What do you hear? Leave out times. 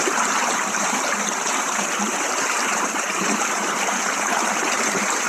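Small forest stream running steadily, its water trickling with an even, unbroken rush.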